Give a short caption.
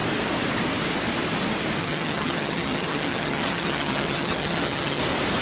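Steady, even rushing noise with no tune or voice to be heard: the masking noise bed of a subliminal audio track.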